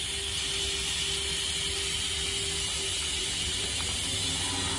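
Steady hiss of air in the cab of a 90 class diesel-electric locomotive, with the engine running underneath as a low rumble and a steady hum. The brake pipe is being vented through the open emergency cock.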